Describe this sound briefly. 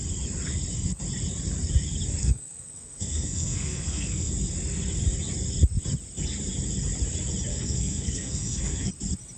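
Crickets and other insects chirring in a steady evening chorus over a low, uneven rumbling noise.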